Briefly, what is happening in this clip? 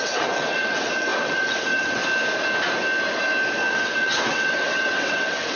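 Freight train cars rolling past at track side: a steady rumble and clatter of wheels on the rails, with a steady high-pitched tone running under it throughout.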